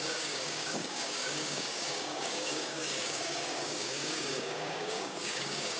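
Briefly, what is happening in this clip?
A minivan's engine running at low speed during slow parking manoeuvres, heard as a steady low rumble under outdoor hiss.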